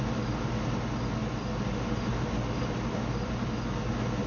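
A steady, loud mechanical hum with a constant low drone and noise, and a faint high chirp repeating about twice a second above it.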